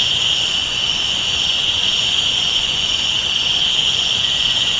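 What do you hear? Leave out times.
A steady, high-pitched chorus of forest insects that runs without a break.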